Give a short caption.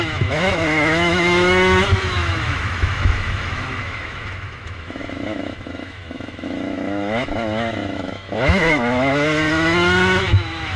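Dirt bike engine being ridden hard, its revs climbing and dropping again and again as it accelerates along the track.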